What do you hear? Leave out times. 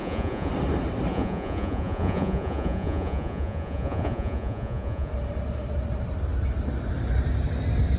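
Metro-North commuter train running past on the rails, with steady wheel-and-rail rumble and a faint whine.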